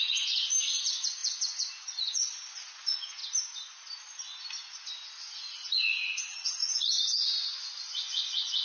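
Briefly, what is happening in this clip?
Songbirds singing.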